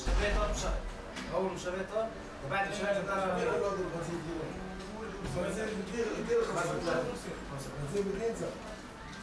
Malia, Horizon Beach Hotel - conversation in foreign language
a few guys talking in a language i think was Arabic. on a porch in front of their hotel room under my balcony. their voices recorded as if they were in an adjacent room but the distance was much more.